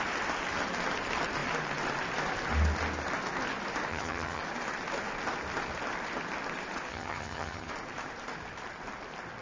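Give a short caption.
Audience applauding, the applause slowly fading out.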